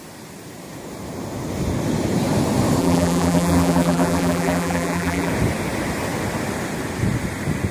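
Rough ocean surf: a wave breaks and washes up a sandy beach, its rush swelling from about a second in to a peak around three to four seconds, then slowly falling away. Gusts of wind buffet the microphone near the end.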